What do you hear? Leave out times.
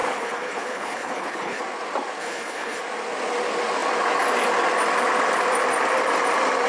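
AEC Regent III RT double-decker bus passing close with its diesel engine running under load amid street traffic, a whine rising as it accelerates.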